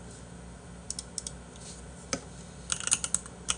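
Computer keyboard being typed on: short runs of key clicks about half a second in and again in the last second or so, over a steady low hum.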